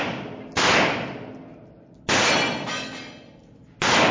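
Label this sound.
pistol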